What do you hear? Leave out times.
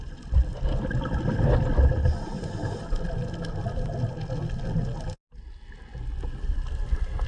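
Underwater sound picked up by a dive camera in its housing: a steady low rumble.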